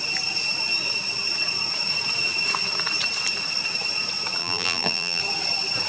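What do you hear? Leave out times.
Steady high insect drone holding one unbroken tone.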